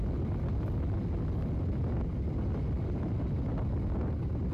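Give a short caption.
Passenger train running at speed, a loud steady rumble of wheels and running gear.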